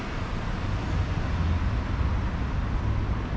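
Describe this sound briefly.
Road traffic.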